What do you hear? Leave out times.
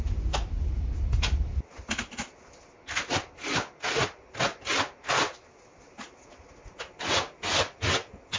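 Square-notch steel trowel scraping modified thinset across drywall in short strokes, in quick runs of scrapes with pauses between them.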